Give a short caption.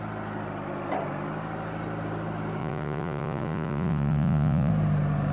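2002 Vermeer V8550 trencher/backhoe's diesel engine running steadily at idle.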